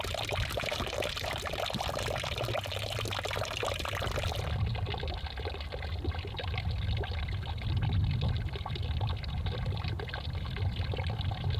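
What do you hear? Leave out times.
Spring water running from a wooden spout into a hollowed-log trough, a steady trickling splash.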